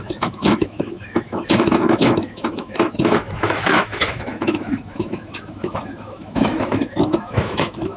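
Scattered light clicks, taps and scrapes of small hand tools working at a TV power-supply circuit board, as a pin of the optocoupler is pried up and lifted free.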